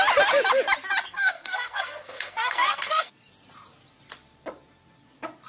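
Loud, rapid, high-pitched shrieking cries, repeated quickly for about three seconds and then cut off suddenly. A few light knocks follow in the quiet.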